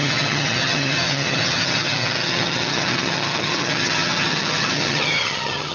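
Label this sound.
tractor engine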